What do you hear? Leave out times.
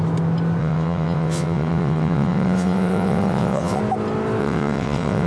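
Suzuki Swift Sport's four-cylinder engine accelerating hard, heard from inside the cabin.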